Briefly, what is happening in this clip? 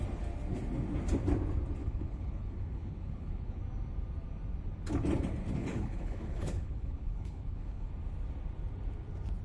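Passenger doors of a Tram 2000 "Pony" tram working at a stop.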